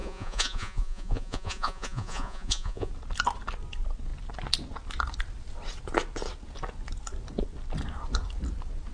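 Biting and chewing a frozen peach-shaped ice cream bar, with many small irregular crunches and clicks as the frozen bar breaks in the mouth.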